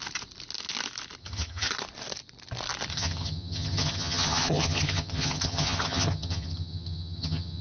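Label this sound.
plastic wrapper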